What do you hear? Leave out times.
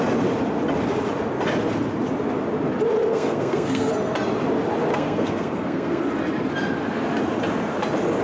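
Loaded freight-train flatcars rolling past at a steady speed: a continuous steel-wheel rumble with clickety-clack over the rail joints.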